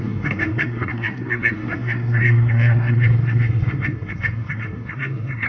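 Hen duck quacking in rapid repeated bursts, several a second, over a low steady hum: she is yelling at her mate.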